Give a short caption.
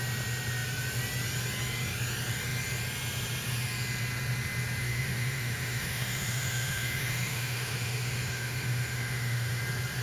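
Heli-Max Novus CX coaxial micro RC helicopter in flight.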